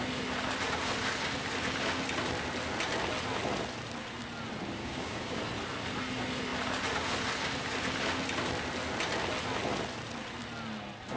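Off-road SUV driving through a shallow, stony river, its engine running under a steady hiss of splashing water and spray.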